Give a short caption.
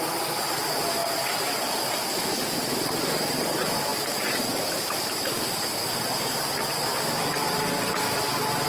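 Steady high-pitched insect drone.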